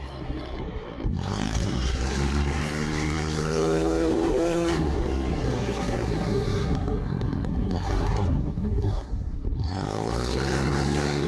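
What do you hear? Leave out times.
125 cc speedway motorcycle engine running hard as the bike laps the track: the revs climb in pitch, hold.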